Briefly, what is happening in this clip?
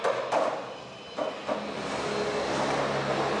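Skateboard on concrete.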